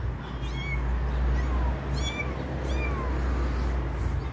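Young kittens mewing: short, high-pitched calls about once a second, dropping away near the end.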